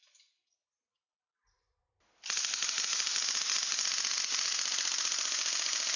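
Northeast Sten MkV gas blowback airsoft submachine gun, running on propane, firing one long full-auto burst. A rapid, steady stream of shots starts about two seconds in and keeps going: a mag dump that empties the magazine.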